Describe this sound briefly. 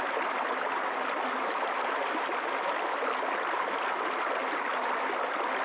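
Small forest stream running over rocks in little cascades: a steady, even rush of water.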